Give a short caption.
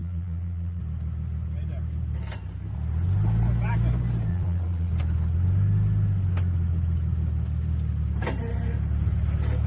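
Rock-crawling buggy's engine idling and being revved in short blips as it climbs over a rock ledge on big tires, the revs rising and falling again and again. A burst of revs comes early.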